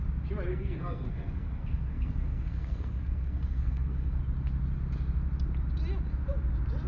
power station of art, Shanghai - Outside the museum
Outside the museum, Exhibition of the work of people talking on the phone sounds, Nearby boat traveling through the sound, Binaural recording, Zoom H6+ Soundman OKM II
Shanghai, China